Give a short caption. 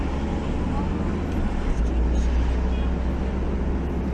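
Steady road noise heard from inside a moving car's cabin: a constant low rumble of engine and tyres with a haze of traffic noise over it.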